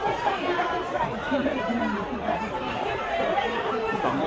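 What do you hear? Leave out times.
Chatter of many people talking over each other on a press line, photographers calling out among the voices.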